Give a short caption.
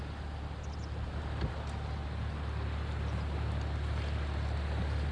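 Diesel engine of a passing inland push boat and its barge: a steady low drone with water wash that grows gradually louder as the push boat draws level.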